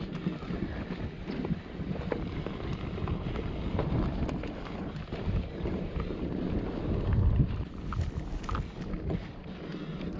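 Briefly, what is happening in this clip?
Mountain bike riding down a rough dirt trail.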